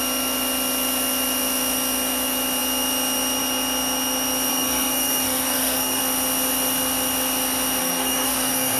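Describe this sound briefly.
CAT 1800 psi, 2.0 gpm pressure washer with a Cat 5 piston pump, running steadily under load while rinsing through a 40-degree nozzle. A constant humming whine with the hiss of the water spray.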